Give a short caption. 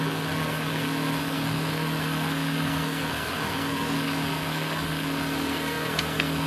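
Steady hum of an airliner's engines and airflow heard on the flight deck during the climb after take-off: two steady low tones over a hiss.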